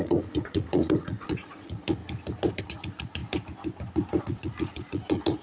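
Ginger being pounded by hand on a bare concrete floor: a fast, even run of sharp knocks, about seven a second.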